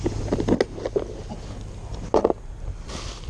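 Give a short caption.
Handling of a plastic tackle box and fishing gear: rustling and several sharp plastic clicks, one as the box's latch is worked, with voices talking around it.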